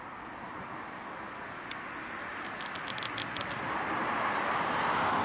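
Road traffic: a passing vehicle's noise swells steadily and is loudest near the end. A short run of high ticks comes a little past halfway.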